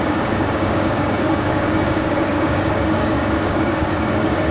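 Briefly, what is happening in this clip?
Old vertical milling machine running steadily with its cutter drilling into a T-slot nut held in the vise, a dense mechanical din with a steady hum.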